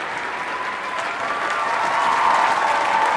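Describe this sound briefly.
Audience applauding.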